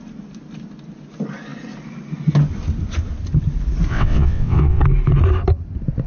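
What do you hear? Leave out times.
Clicks, knocks and rustling of gloved hands handling and trimming greasy stern-gland packing rope, with louder spells of handling noise and a steady low hum underneath.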